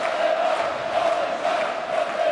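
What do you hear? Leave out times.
Ice hockey arena crowd of home fans chanting together, a steady mass of voices.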